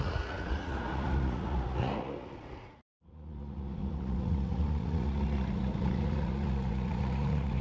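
Car engines running: an engine revving briefly, then, after a sudden short break about three seconds in, a deep, steady engine rumble.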